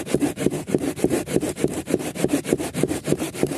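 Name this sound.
hand saw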